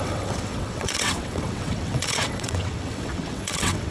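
Camera shutters clicking: three separate clicks about a second apart over a quiet background.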